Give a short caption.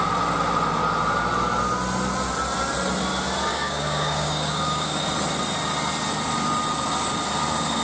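ScotRail Class 158 Express Sprinter diesel multiple unit running at the platform.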